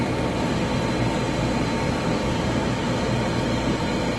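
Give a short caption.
GE window air conditioner running just after being switched on following two days unused: a steady rush of fan air with a constant hum and a few steady whining tones.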